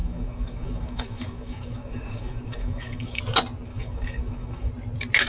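Paper scraps and card being handled with light rustles and small clicks, then a quick run of sharp clicks near the end from a metal desk stapler being worked.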